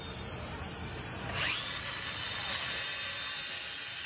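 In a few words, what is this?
track saw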